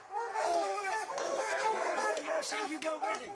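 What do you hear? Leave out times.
A pack of bear hounds baying and barking without let-up, many dogs' voices overlapping.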